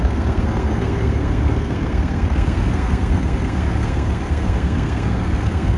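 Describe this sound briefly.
Band sawmill engine idling with a low, rough rumble.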